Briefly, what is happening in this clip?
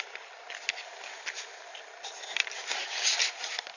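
Leaves and twigs rustling and scraping close to the microphone in a flowering shrub.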